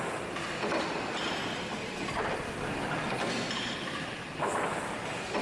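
Hathorn Davey steam pumping engine running: a steady clatter of valve gear and moving rods, with heavier knocks every second or two.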